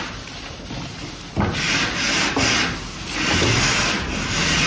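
A cloth rag rubbing oil finish into the wooden panels of a cupboard in uneven wiping strokes. There is a soft knock about one and a half seconds in.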